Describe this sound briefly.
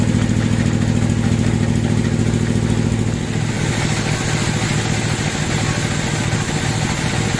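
Band sawmill (log bandsaw) running steadily under power.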